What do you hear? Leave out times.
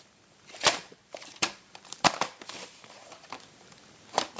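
A VHS tape being handled: the cardboard sleeve rustling and the plastic cassette clicking and knocking as it is turned over and slid out, in a series of sharp clicks and scuffs.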